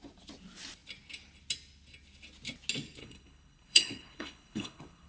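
Irregular light clicks and knocks of a wiper arm and the plastic cowl panel being handled and pressed into place at the base of the windscreen, with one sharper click about four seconds in.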